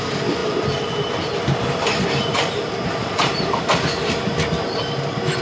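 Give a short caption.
Passenger train running, heard from an open coach door: a steady rumble of wheels on rail with irregular clicks and clacks over joints and points, and a thin steady whine over it.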